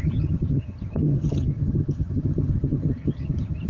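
Outdoor microphone rumble: irregular low thumps and buffeting on a handheld phone mic in the open, with a faint steady high hiss and a few faint bird chirps.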